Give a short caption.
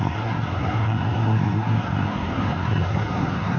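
Farm tractor diesel engines running steadily while tractors chained together work to free one stuck in deep mud.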